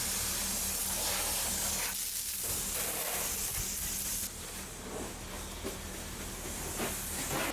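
Garden hose spray nozzle running water with a steady hiss, first jetting into a plastic wash bucket to work up suds, then spraying over a car. The hiss turns softer about halfway through.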